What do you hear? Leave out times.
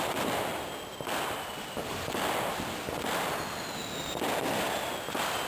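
Fireworks going off.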